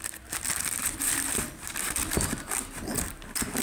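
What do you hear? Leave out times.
Plastic courier mailer bag crinkling, rustling and tearing as it is cut open with scissors and handled, in irregular crackles.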